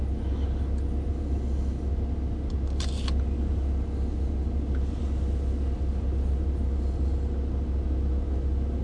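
Steady low hum in a kitchen, with a single short click about three seconds in.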